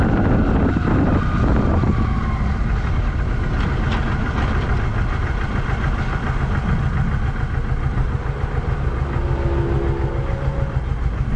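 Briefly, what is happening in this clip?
1982 Yamaha XS400 Maxim's air-cooled parallel-twin engine running under way.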